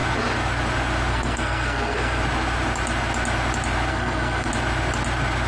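A series of short, sharp clicks, mostly in pairs a split second apart, starting about a second in and coming every half second to a second, over a steady low hum.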